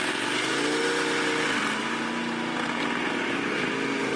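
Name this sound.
ATV engine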